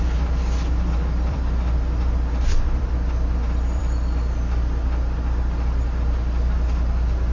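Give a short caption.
Steady low engine drone and road noise heard inside a bus cabin in slow traffic.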